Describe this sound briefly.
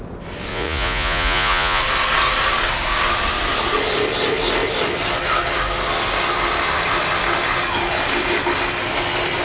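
Computer keyboard typing and mouse clicks, scattered sharp clicks.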